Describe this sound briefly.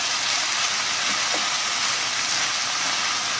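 Diced potatoes, carrots, peas, onion and vermicelli sizzling steadily in oil in a frying pan as a spatula stirs them through the spices.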